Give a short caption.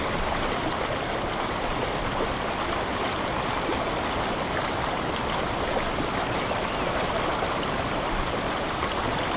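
A steady rushing noise of flowing water.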